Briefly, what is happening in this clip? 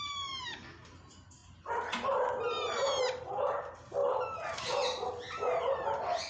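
Ring-necked parakeets calling.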